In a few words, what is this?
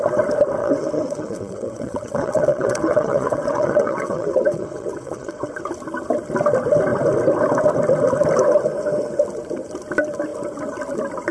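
scuba regulator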